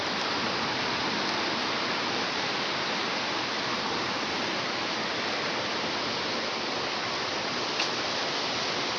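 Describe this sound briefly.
A fast, turbulent river rushing past a rocky bank: a steady, unbroken wash of water noise.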